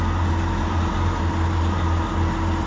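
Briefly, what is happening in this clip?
Heavy diesel machinery running steadily with a deep hum.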